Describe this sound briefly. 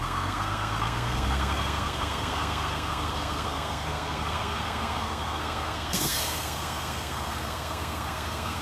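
Daewoo Novus truck's six-cylinder diesel engine idling steadily while blowing white exhaust smoke.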